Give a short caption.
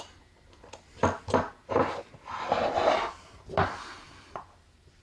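A small glass bottle of liquid plastic cement and its brush cap being handled and set aside on a table: a string of sharp knocks and clinks.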